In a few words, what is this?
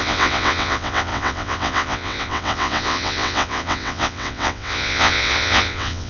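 hand saw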